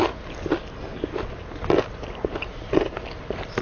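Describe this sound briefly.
Close-miked eating: irregular crunchy bites and chewing of crisp fried fish and pakoda, with mouthfuls of watery rice (panta bhat) eaten by hand.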